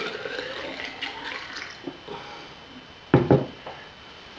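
Low-proof distillate poured from a glass jar through a plastic funnel into a tall glass measuring cylinder, trickling for about two seconds, its pitch rising a little as the cylinder fills, then tapering off. A brief louder sound comes a little past three seconds in.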